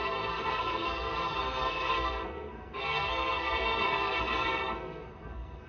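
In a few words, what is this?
train horn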